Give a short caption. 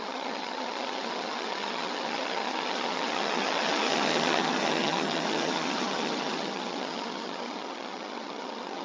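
Ocean surf breaking on a beach of volcanic rock and sand, with wind.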